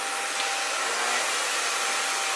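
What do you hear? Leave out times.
Steady rushing air noise from a running electric blower, with a faint steady whine.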